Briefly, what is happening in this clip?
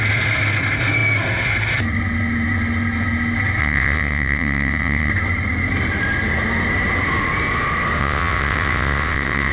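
Sportsman dirt modified's GM 602 crate V8 running hard at race speed, heard from inside the cockpit, its note rising and falling with the throttle around the oval.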